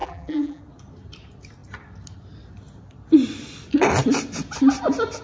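A small child eating noodles with mouth noises: faint chewing and smacking at first, then from about three seconds in a short burst of voice and a quick run of sharp smacking clicks.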